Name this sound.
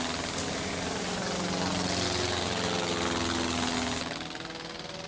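toy motor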